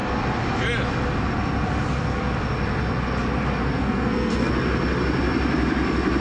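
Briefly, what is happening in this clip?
A car ferry's diesel engines running with a steady low drone and several steady hum tones, heard from the vehicle deck.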